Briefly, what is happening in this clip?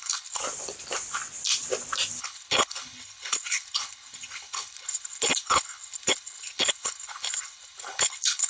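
A person eating by hand, chewing and biting yam in tomato sauce and a piece of meat on the bone: irregular sharp mouth clicks and crunches.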